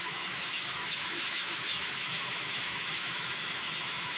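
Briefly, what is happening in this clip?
Small petrol engine on a portable rotary well-drilling rig running steadily, driving the drill pipe down through mud.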